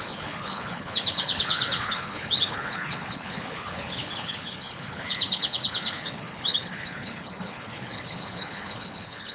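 A songbird singing a loud, continuous run of high, rapid trills and quickly repeated notes, the phrases changing every second or so.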